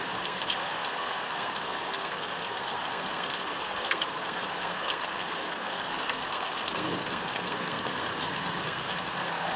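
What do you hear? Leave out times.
Steady rain falling, with scattered sharper drops ticking through it.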